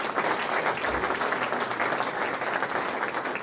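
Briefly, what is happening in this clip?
Audience applauding steadily, dense clapping from many hands in response to a speech's applause line.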